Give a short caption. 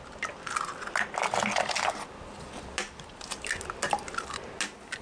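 Food being prepared by hand: scattered sharp knocks and clicks of utensils and containers, with several short crunching, rustling bursts.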